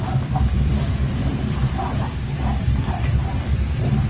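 Minced eel and crushed roasted peanuts stir-frying in an aluminium pan: a steady low sizzle, with small irregular scrapes and taps of a wooden utensil as the mixture is turned over.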